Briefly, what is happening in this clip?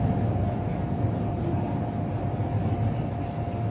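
Pencil scratching on drawing paper in short strokes.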